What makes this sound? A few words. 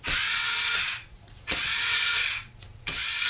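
cookie press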